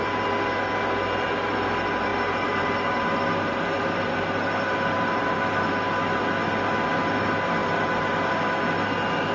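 Conventional metal lathe running with its chuck spinning a workpiece: a steady mechanical drone with a low hum and several steady whining tones from the machine's drive.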